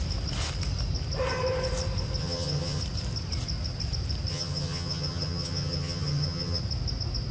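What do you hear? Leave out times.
A steady, finely pulsing high insect trill, over a low rumble.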